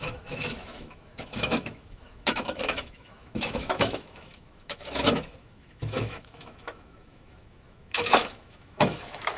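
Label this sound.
digging tool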